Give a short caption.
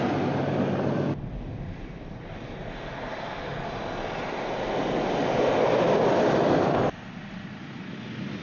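Mercedes-Benz GLS SUV driving on snow: engine running with tyre and snow noise that swells and fades as the vehicle passes, several times. The sound cuts abruptly between shots.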